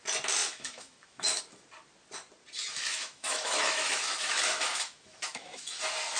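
Small plastic and metal mounting parts for a Roman blind (clips, brackets, screws, wall plugs) handled and clattering on a tabletop: separate clicks and taps at first, then longer scraping as the parts are pushed across the table.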